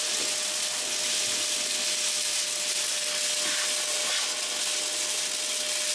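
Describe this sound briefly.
Dirt Devil Power Reach multi-cyclonic bagless canister vacuum running steadily with a constant whine, its wand and floor tool worked over carpet. A few short, sharp knocks come through over the motor noise.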